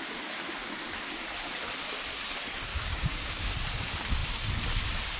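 Small creek water rushing steadily as it pours down a narrow sandstone chute into a pool. From about halfway through, low gusts of wind rumble on the microphone.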